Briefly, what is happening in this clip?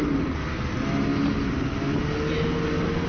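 Snowmobile engine running under way, steady and loud, its pitch rising and falling a little with the throttle.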